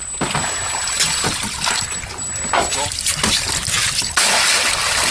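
Water sloshing and splashing at the side of a boat as a plastic crate is dipped over the side, with a few sharp knocks and clatters. The splashing is loudest near the end.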